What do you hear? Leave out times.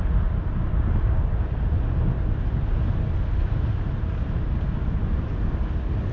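Wind rushing over the microphone of a camera mounted on a moving bicycle, a steady low rumble with tyre and road noise underneath.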